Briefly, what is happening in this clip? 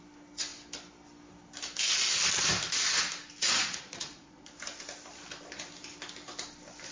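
Packing tape being pulled off its roll in a dozen or so short, noisy rips, with pauses between them while the strips are pressed onto the window frame.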